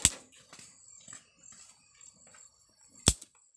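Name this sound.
wood fire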